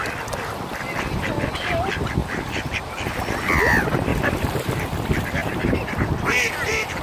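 Mallard ducks quacking in short calls throughout, with a louder call about four seconds in and another cluster near the end.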